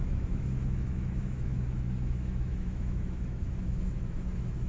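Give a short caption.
Vehicle engine running with a steady low hum, heard from inside the cab while driving.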